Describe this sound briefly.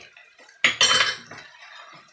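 Kitchenware clattering.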